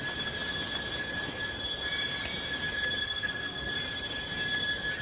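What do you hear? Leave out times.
Steady, high-pitched drone of forest insects at two fixed pitches.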